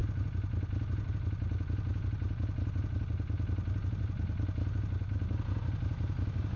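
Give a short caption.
Side-by-side UTV engine idling with a steady low drone.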